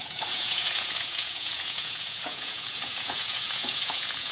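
Chopped onion and curry leaves sizzling in hot oil in a nonstick kadai. The sizzle jumps up sharply less than half a second in as the onion hits the oil, then holds steady, with light scrapes of a spatula stirring it.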